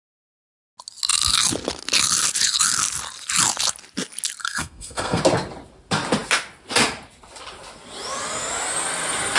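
A run of crisp crunching and chewing bursts, like popcorn being munched, for about six seconds. About eight seconds in, a cordless stick vacuum starts with a rising whine and settles into a steady high-pitched run.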